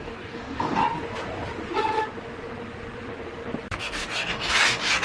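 A steady low hum with a few faint clicks. From about three and a half seconds in come quick rubbing strokes on wood, as in hand sanding, which run together and grow louder near the end.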